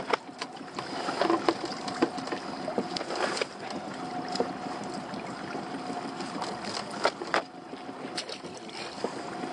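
A small fishing boat's engine idling with a steady hum, with scattered knocks and rattles as a netted crab pot is handled against the boat's side.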